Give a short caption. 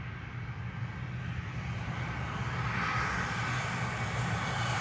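Jet engines of an Airbus A320 airliner on low final approach, growing louder as it nears.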